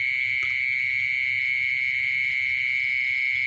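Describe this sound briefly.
Dense night insect chorus: a loud, steady high-pitched trill that never lets up. A few faint clicks sound over it.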